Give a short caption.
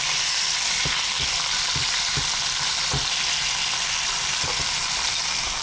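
Steaks searing in hot olive oil in a pan.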